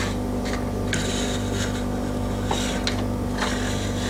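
Light handling sounds of a plastic model kit being turned by hand on its stand: a few sharp plastic clicks and ticks, one about a second in and a cluster around three seconds, over a steady low electrical hum.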